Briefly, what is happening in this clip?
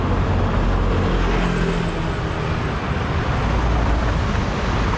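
Urban road traffic.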